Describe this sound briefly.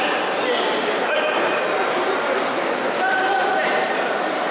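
Many overlapping voices of spectators and coaches in a sports hall, a steady murmur with a few short, loud calls and shouts standing out above it.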